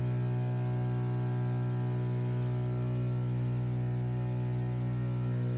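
Electric push propeller of an Archaeopteryx hang glider running at a steady speed, a constant even hum with airflow hiss, heard from the cockpit.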